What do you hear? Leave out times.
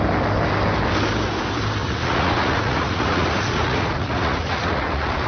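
Motorbike engine running at a steady road speed, a constant low hum, with wind rushing over the microphone.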